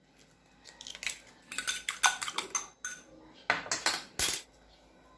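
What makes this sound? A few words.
egg cracking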